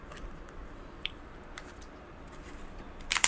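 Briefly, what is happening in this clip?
King crab legs being cracked and pulled apart: scattered shell clicks and crackles.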